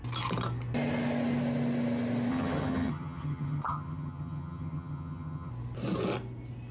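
Hot water poured from an electric kettle into a ceramic soup bowl, an even splashing hiss lasting about two seconds, with small clinks just before it. A single sharp click follows shortly after, over a steady low hum.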